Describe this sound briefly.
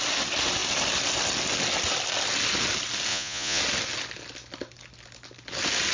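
Crinkly fidget-toy packaging rustling and crinkling as it is handled.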